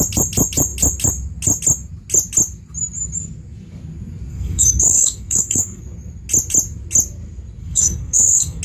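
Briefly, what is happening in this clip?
Male blue-crowned hanging parrot (serindit) calling: bursts of rapid, shrill, high-pitched chirps, several notes each, repeated with short pauses between. It is a male's call to a female.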